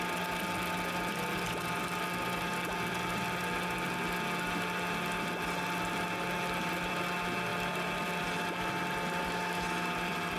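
Smeg stand mixer's electric motor running steadily with an even, multi-pitched hum, beating butter and sugar while eggs are added.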